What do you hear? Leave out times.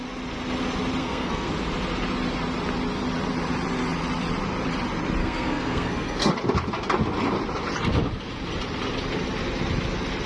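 Heavy diesel machinery, a Cat 320B excavator and dump trucks, running steadily. Several sharp knocks cut through it.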